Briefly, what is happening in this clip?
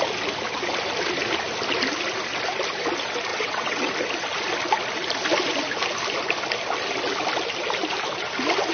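Shallow brook with muddy water rushing and splashing over a low rock ledge.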